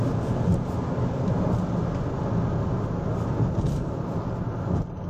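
Inside the cabin of a Honda City GN2 cruising at about 140 km/h with the engine turning around 3,000 rpm: a steady low rumble of road, wind and engine noise. The noise dips briefly near the end.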